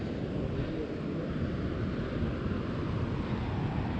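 Steady rushing of a mountain stream cascading over boulders.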